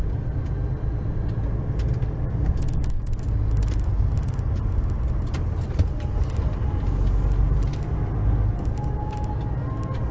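Truck's engine and road noise heard from inside the cab while driving: a steady low drone with scattered light clicks and rattles.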